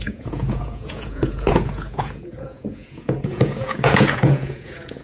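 Hands handling a small plastic tub of foam-bead pearl clay, giving scattered soft clicks and crackles that come thicker a little after halfway.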